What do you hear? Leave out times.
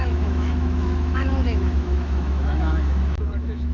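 Steady low engine rumble of heavy dockside machinery.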